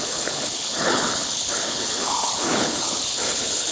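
Slow footsteps through dry leaves and brush, a soft crunch about every second and a half, over a steady high hiss. A sharp click comes right at the end.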